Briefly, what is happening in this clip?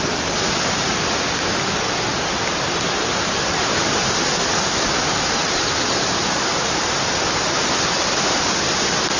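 Steady, even rushing hiss of outdoor ambience.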